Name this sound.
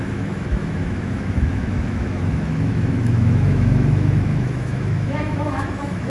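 voices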